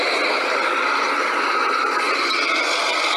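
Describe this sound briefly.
Street ambience dominated by many voices at once, a steady mixed hubbub of people talking and calling out, with traffic beneath it.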